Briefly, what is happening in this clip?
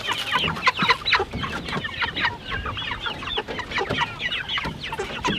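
A crowd of chickens packed in a wood-and-wire crate, clucking and squawking continuously in many short, overlapping calls.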